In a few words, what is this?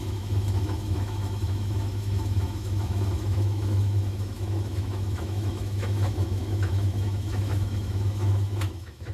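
electric motor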